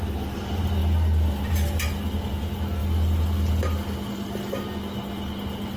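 Chopped okra cooking in a steel kadai on a gas stove, with a low steady rumble and a few sharp metal clinks, the last ones as a steel plate is set over the kadai as a lid.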